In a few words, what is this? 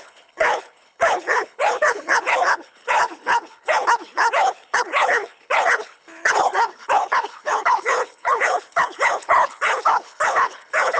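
dog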